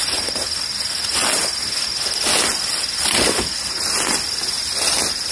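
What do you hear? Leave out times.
Hand sickle cutting through weeds and dry brush.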